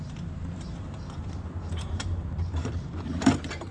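Scattered metallic clinks and knocks from handling a motorcycle's broken steel saddlebag bracket and tools, the loudest knock about three and a half seconds in, over a steady low hum.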